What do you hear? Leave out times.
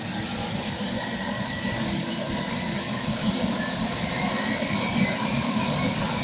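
Single-engine turbine helicopter starting up on the ground.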